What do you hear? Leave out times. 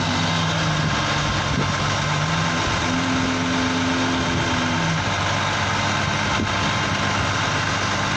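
Crane truck's diesel engine running steadily to drive the hydraulic crane while it lowers a yacht, a constant hum with a deep steady note.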